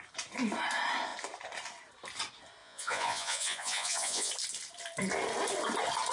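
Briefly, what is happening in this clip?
Wet hands rubbing foamy face wash over skin with small squelching clicks.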